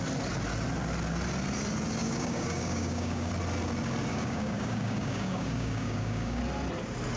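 Diesel engine of heavy construction machinery running and revving, its pitch rising and falling: a wheel loader working at the rubble, with a wheeled excavator near the end.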